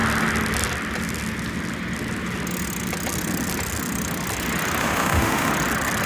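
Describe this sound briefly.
Riding noise from a bicycle on a paved path: a steady rumble, with cars passing on the road alongside several times, each swelling up and fading.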